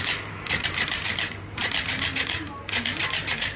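Electric flopping fish toy's tail slapping against a hard tabletop in four quick bouts of rapid clicking taps, about seven a second.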